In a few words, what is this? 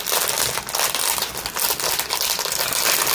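plastic packaging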